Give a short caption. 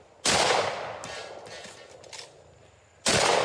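A competition shooter firing a long gun rapidly: about thirty shots in quick strings of two to five.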